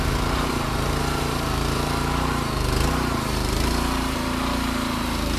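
Small single-cylinder 6.5 hp Briggs & Stratton gas engine running, driving the hydraulic pump of a homemade mini excavator as its bucket digs. It runs steadily, its pitch wavering slightly.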